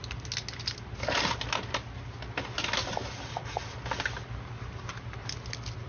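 Paper food wrapper crinkling and rustling as a wrap is handled, in irregular spells of crackles and clicks, the busiest about a second in. A steady low hum lies underneath.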